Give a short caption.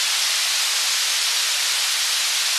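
Steady rushing of the fast-flowing Brooks River's rapids below Brooks Falls: an even hiss, unchanging throughout.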